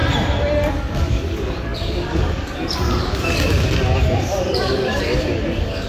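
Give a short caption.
Volleyballs being hit and slapping off a hardwood gym floor, several sharp impacts scattered throughout, over the chatter of many voices, all echoing in a large gymnasium.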